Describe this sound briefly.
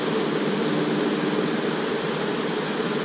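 Honeybees buzzing steadily around an opened hive.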